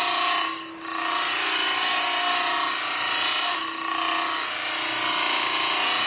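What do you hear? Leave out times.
Simington 451c chain grinder switched on with a click, its electric motor spinning up to a steady hum.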